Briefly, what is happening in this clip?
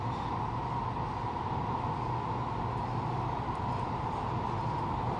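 Kawasaki Nippon Sharyo C751B metro train heard from inside the car while running through a tunnel: a steady rumble of wheels on rail with a low hum.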